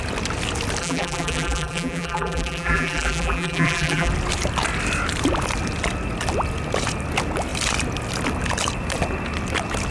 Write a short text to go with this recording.
lapping waves of the spree river, squeaking drone of the ferris wheel of the abandonned fun fair in the spree park, distant sounds from the power station klingenberg, towboat enters the port of klingenberg power station, the city, the country & me: february 8, 2014